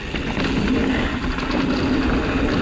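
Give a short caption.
Hardtail mountain bike descending a dry dirt trail: tyres rolling over dirt and loose stones, with the bike rattling and knocking over bumps. A steady buzz runs underneath, typical of the rear freehub clicking while the rider coasts.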